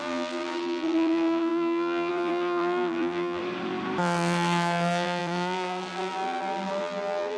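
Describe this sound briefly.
Flat-six racing engines of Porsche 996 GT3 RS/RSR cars.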